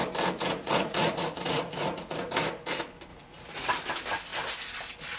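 Protective plastic film being peeled off the heater's panel: a rapid stuttering crackle of about four pulses a second that fades out about two and a half seconds in.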